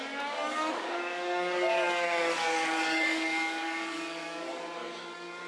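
2018 Chevrolet IndyCar with a twin-turbo V6, running at speed through a turn. It grows louder to a peak about two seconds in, then fades as it moves away.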